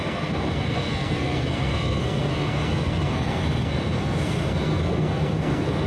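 New York City subway 1 train running at speed through a tunnel, heard from inside the car: a loud, steady rumble of wheels on the rails with a thin high whine over it, growing slightly louder.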